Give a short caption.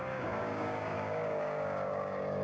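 Car engine running hard, a sustained drone whose pitch wavers slightly but holds without a clear rev-up.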